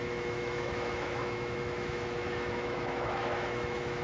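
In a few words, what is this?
potter's wheel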